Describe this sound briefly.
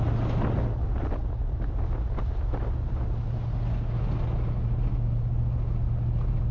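Keys jangling and clicking.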